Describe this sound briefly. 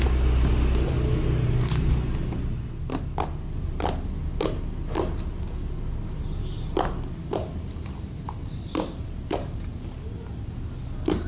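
Thick shampoo slime being stretched and squeezed by hand, giving sharp little clicks and pops as air pockets in it burst.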